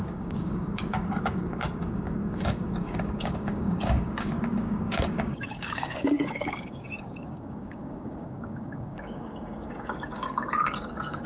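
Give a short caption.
Lemon juice poured from a glass jug into a small glass bottle.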